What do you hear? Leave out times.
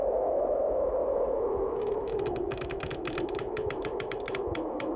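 Film soundtrack drone: a humming tone that slowly sinks in pitch and fades.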